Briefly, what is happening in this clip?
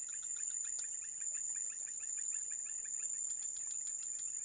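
Dense chorus of insects.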